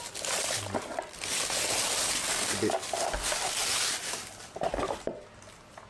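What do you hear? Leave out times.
A cardboard box being handled and opened, with scattered taps and knocks.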